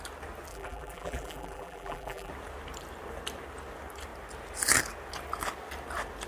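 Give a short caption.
A person eating rice mixed with curry by hand: chewing with short, irregular wet mouth clicks, and fingers squishing and mixing rice on a steel plate.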